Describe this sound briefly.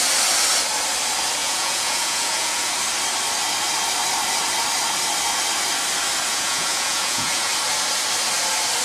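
Handheld hair dryer switched on and blowing steadily, drying freshly applied leather dye on a seat: an even rushing hiss of fan and airflow.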